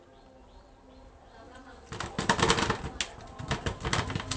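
Boiled chicken meatballs rolling and knocking against each other in a plastic colander as it is tilted to tip them into a plastic basin. It is a dense run of soft clatters and rustles that starts about halfway through.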